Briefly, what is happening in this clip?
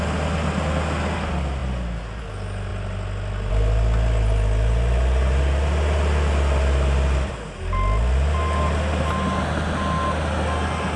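John Deere 450H crawler dozer's diesel engine working under load, its revs dropping and picking up several times as it pushes at and backs off from an oak tree. Its reversing alarm beeps steadily in three spells while it backs up.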